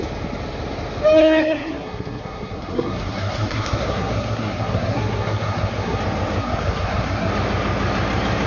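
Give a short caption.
GM (EMD) G22 diesel-electric locomotive's 12-cylinder two-stroke diesel engine running with a steady low throb.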